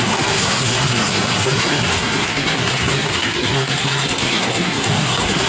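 Small kiddie-ride train running round its circular steel track: a steady low rumble from the wheels and drive, with rapid clicking and clattering as the cars roll over the rails.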